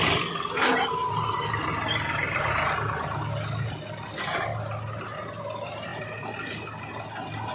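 Diesel engine of a JCB 3DX backhoe loader running steadily as the machine digs and loads earth. There is a sharp clank about half a second in and a few fainter knocks and scrapes later.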